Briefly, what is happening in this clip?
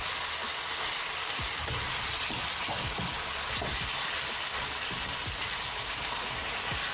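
Chicken pieces with onions, leeks and carrots sizzling in a non-stick pan as they are stirred with a wooden spatula, a steady frying hiss.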